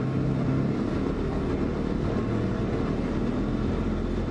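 Dirt bike engine running hard and steady while its rear tyre spins in a smoky burnout against a barrel, giving a loud, even mechanical drone.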